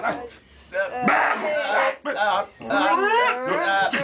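Several voices in an improvised vocal chorus, overlapping in short yelps and calls that slide up and down in pitch, with brief gaps between bursts.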